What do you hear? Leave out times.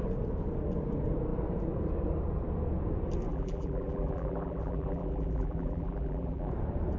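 Steady wind and road rumble from riding a bicycle, mixed with the noise of car traffic on the bridge overhead.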